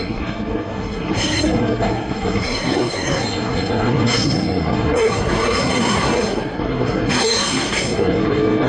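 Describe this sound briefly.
Queensland Rail ICE electric train set pulling into the platform, its wheels squealing in many short high-pitched bursts over a steady hum. It grows louder as the cars draw alongside.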